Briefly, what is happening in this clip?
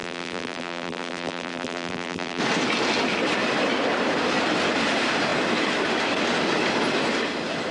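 Freight train of trailers on flatcars rolling past close by, its wheels clacking over the rail joints.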